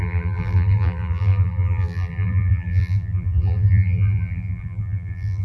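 Cabin noise of a three-axle Mercedes-Benz Travego coach cruising on a highway: a steady low rumble of engine and tyres on the road.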